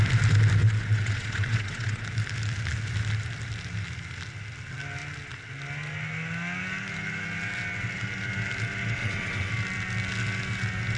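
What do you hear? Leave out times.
Snowmobile running under steady throttle along a snowy trail.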